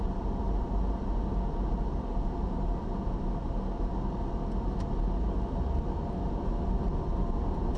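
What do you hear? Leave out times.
Steady engine and road noise of a car cruising, heard from inside the cabin.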